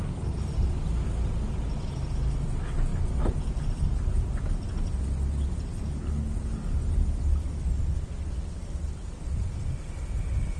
Hochmaisbahn, Hinterthal, Austria - Hochmaisbahn chairlift, top to bottom
Riding the Hochmaisbahn on a hot summer day.
23 July 2015